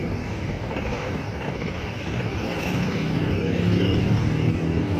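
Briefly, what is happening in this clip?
Toyota Wigo hatchback on the move, heard from inside the cabin: engine and road noise, with the engine note holding steady and shifting in steps, and a few sharp knocks or thumps.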